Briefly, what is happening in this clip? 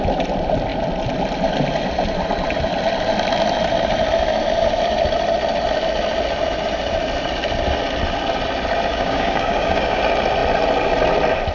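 Motor heard through the water.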